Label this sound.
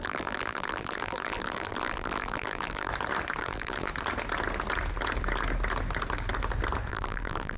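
crowd clapping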